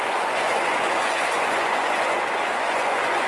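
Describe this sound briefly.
Passenger train hauled by a CC 203 diesel-electric locomotive passing close by at speed, its coaches going by in a steady, loud rush of wheels on rail.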